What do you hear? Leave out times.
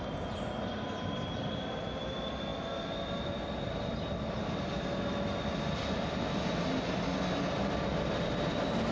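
Irish Rail 201 Class diesel-electric locomotive and its freight wagons passing close, engine running over the rumble of wheels on the rails, with steady high whining tones throughout.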